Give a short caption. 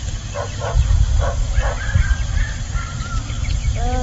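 Farm animals calling.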